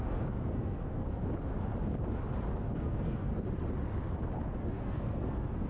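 Car driving at speed: steady wind rushing over the microphone mixed with road noise.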